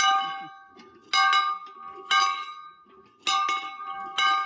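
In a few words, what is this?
hand bell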